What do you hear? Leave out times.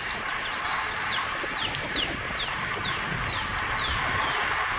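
Steady wind and road noise from a bike rolling along smooth asphalt.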